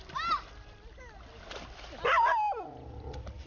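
Children splashing in a shallow canal, with one loud splash about halfway through, mixed with short high-pitched cries.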